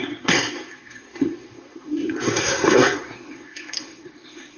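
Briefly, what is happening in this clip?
Close-miked eating sounds: chewing a mouthful of cabbage, carrot and rice.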